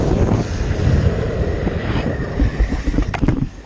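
Wind rushing over the microphone and longboard wheels rolling on asphalt at speed. About three seconds in there are a few sharp knocks and scrapes as the rider falls, and then the rolling noise stops.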